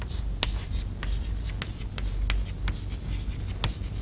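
Chalk writing on a blackboard: a string of faint taps and short scratches as letters are written.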